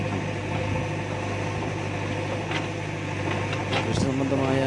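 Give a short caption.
JCB backhoe loader's diesel engine running with a steady low drone while the backhoe arm digs soil.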